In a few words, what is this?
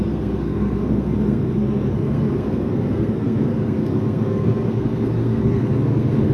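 truck engine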